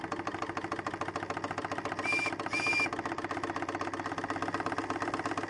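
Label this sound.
steam traction engine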